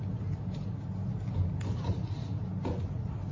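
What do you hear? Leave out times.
Scattered light clicks and taps of wooden chopsticks against plastic cups as coins are fished out of the liquids, over a steady low hum.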